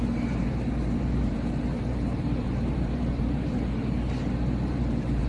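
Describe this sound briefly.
A steady, loud mechanical hum with a rushing noise over it, like a running machine or ventilation.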